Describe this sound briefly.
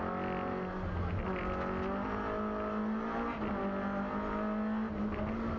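BMW M3 E30 Group A rally car's four-cylinder engine, heard from inside the cabin at full stage pace, its pitch climbing and dropping again and again through gear changes and lifts.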